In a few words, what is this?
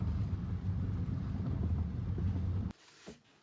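car interior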